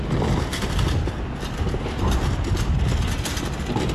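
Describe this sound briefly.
Town-centre ambience heard on foot.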